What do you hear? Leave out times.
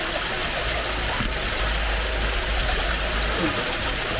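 Steady rush of running water.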